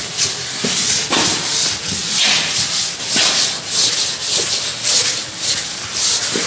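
Chalkboard eraser wiping across a chalkboard: a series of short swishing strokes, roughly one a second, the loudest about two and a half seconds in.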